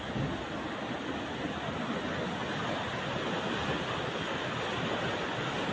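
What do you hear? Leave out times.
Muddy floodwater rushing down a street in a steady, even torrent.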